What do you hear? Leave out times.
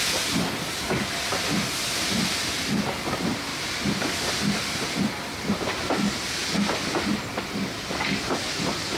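Steam locomotive (an LSWR S15 4-6-0) passing with its train.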